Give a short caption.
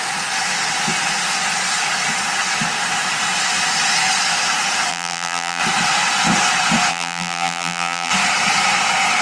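Steady hiss of steam from standing steam locomotives, among them the BR Standard Class 7 Britannia 70000.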